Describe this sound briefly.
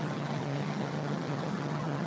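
Steady white-noise track: an even, unchanging hiss with most of its weight in the low and middle range.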